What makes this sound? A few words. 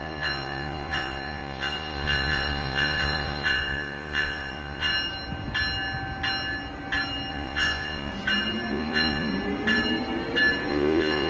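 locomotive bell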